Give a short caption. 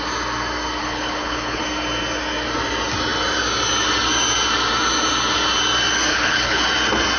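Several robot vacuums running together on carpeted stairs, a steady whir of motors and suction.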